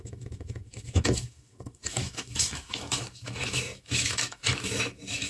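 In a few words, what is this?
rotary tool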